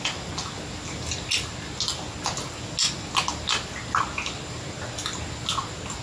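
A person chewing a soft filled bread roll close to the microphone: scattered mouth clicks and smacks, busiest in the middle, with the sharpest smack about three seconds in.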